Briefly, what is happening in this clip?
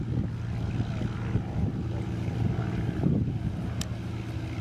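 Tow plane's piston engine and propeller running at takeoff power while aerotowing a glider into the climb.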